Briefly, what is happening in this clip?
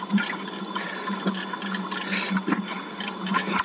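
Bicycle noise on a steep road climb: many irregular clicks and rattles over a steady low hum.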